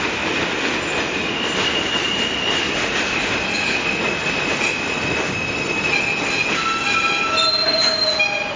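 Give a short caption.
R160A subway train pulling into an elevated station.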